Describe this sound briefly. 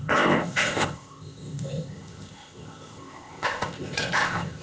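Metal spatula scraping on a clay comal and knocking against a clay plate as roasted onion and garlic are lifted off: several short clatters.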